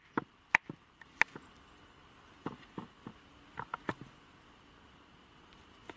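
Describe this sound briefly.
Kitchen knife chopping vegetables and potatoes on a wooden cutting board: irregular sharp knocks of the blade hitting the board.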